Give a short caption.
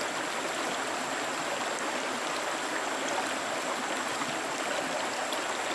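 Small stream running steadily, with a thin steady high tone above the rush of the water.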